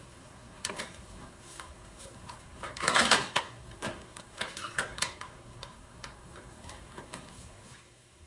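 Treadmill side bed covers being set down and pressed into place on the frame: a run of knocks and clicks, with a louder clatter about three seconds in.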